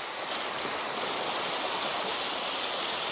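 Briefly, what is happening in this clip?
Baltic Sea surf washing onto a sandy shore, a steady rush mixed with wind.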